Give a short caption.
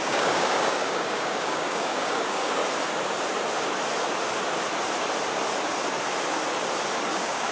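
Small waterfall pouring down a narrow rocky gully into a shallow stony pool.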